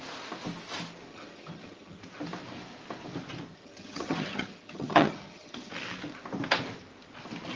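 Hands kneading a large mass of soft, sticky yeast dough for paska, with irregular squishing and dull thumps as the dough is folded and pressed onto a plastic-covered table. Two sharper knocks stand out about midway through.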